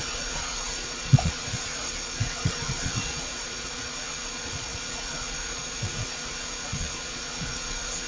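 Steady electrical hum with a faint high whine, broken now and then by a few soft low thumps, the clearest about one and a half seconds in and just before the end.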